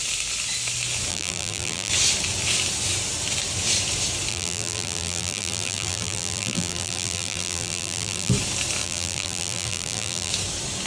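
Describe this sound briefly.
Seasoned beef tenderloin searing on a hot cast-iron grill pan: a sizzle that starts suddenly as the meat goes down and runs on steadily, with scattered small pops and crackles.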